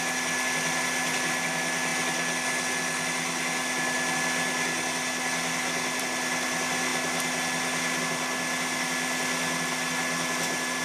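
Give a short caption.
Homemade CNC lathe cutting a 19 mm bright mild steel bar on a roughing pass: the spindle and drives run with a steady whine under the noise of the tool cutting the steel.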